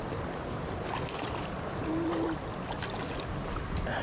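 Steady rush of flowing stream water, with a few faint clicks and a short low hum about two seconds in.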